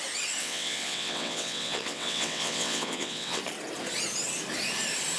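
Two electric R/C monster trucks launching and racing flat out. Their motors and gearboxes start suddenly with a high whine that rises at the launch and then holds, with rattling and clatter from the trucks throughout.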